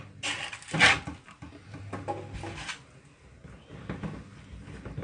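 Plastic and foam food containers being handled on a kitchen counter: a loud rustling clatter about a second in, then light taps and scrapes of a spoon in a plastic tub, over a low steady hum.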